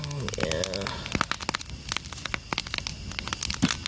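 Campfire crackling, with many sharp, irregular pops and snaps.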